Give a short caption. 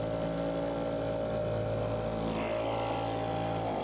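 Sears 3.5 hp two-stroke outboard motor running on a canoe.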